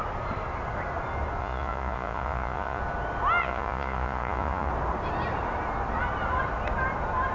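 Open-air ambience at a park cricket ground: a low, steady rumble with no talk. About halfway through comes a single short high call that rises and falls, and a few fainter short calls follow near the end.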